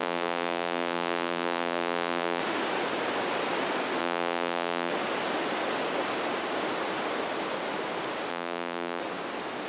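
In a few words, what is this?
river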